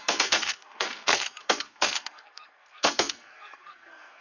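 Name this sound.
shotgun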